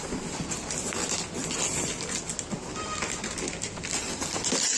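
Newspaper gift wrapping rustling and crinkling as a wrapped box is handled: faint scattered rustles, then a louder burst of paper rustling near the end.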